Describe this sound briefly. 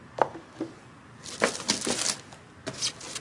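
Paperback books being handled and set down one at a time on a wooden tabletop: a handful of separate soft taps and brushing slides.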